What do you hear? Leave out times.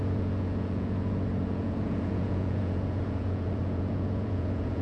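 Cirrus SR22's Continental IO-550 six-cylinder engine and propeller droning steadily on final approach, the pitch holding even.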